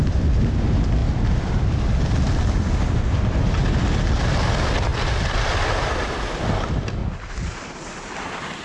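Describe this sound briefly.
Wind buffeting an action camera's microphone during a fast ski descent, a loud low rumble, with the hiss of skis running over packed snow.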